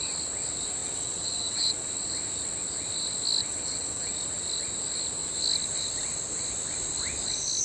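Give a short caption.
Insect chorus.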